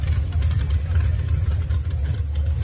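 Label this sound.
car engine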